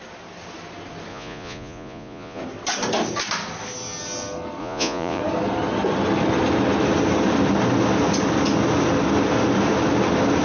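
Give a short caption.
1961 Schindler elevator's drive machinery on a run. A few sharp clicks come first.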